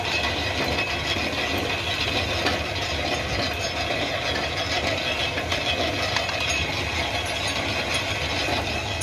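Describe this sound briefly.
Line-boring machine running steadily, its drive and gearing turning the boring bar as the cutter machines out the worn pin bore. A continuous mechanical running noise with a thin, steady high whine over a low hum.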